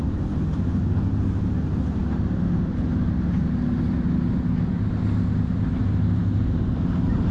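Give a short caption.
Steady low drone of a large cruise ship's engines and generators, with a few held low tones under an even rumble.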